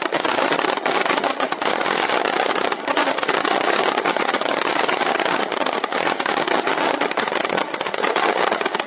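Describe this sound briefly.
Professional aerial fireworks display in a dense barrage: a rapid, continuous stream of bangs and crackling shell bursts.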